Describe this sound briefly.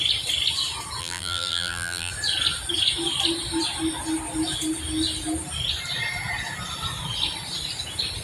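Forest birds chirping and calling, with a steady high insect hum.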